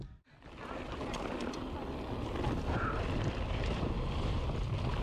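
Wind buffeting an action camera's microphone and tyre rumble from a mountain bike riding a downhill trail, with scattered clicks and rattles from the bike. The noise drops out briefly under half a second in, then builds back to a steady rush.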